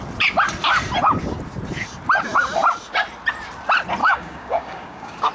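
Dogs barking and yapping: short, high-pitched yips coming in quick runs of three or four at a time.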